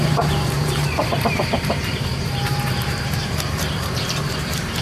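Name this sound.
rooster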